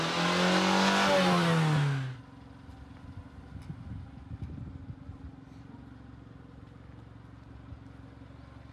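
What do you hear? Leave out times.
Small kei-truck engine.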